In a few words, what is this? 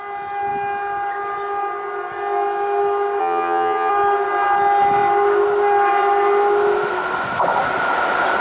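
freight train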